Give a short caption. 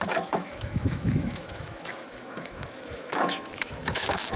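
Clicks and rattles of a ratchet and spanner working the bolts of a Ford Transit front brake caliper.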